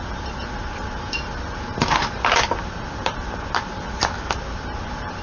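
Tableware being handled: a knife, a plate and a foil cake pan. A short cluster of clatter comes about two seconds in, then a few single light taps follow at about half-second intervals.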